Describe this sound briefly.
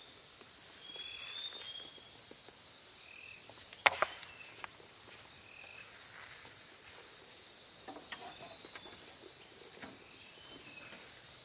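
Stones knocking into a metal wheelbarrow and the loaded barrow rattling as it is pushed.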